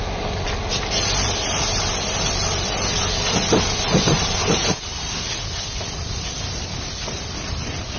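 Compressed-air paint spray gun hissing as it sprays paint onto a car door. The hiss starts abruptly about a second in and drops to a quieter hiss about four seconds later.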